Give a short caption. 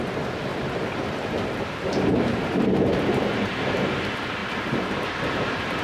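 Thunder rumbling over steady rain.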